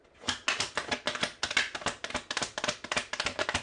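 A deck of tarot cards being shuffled by hand: a rapid, dense run of crisp card clicks starting about half a second in and stopping just before the end.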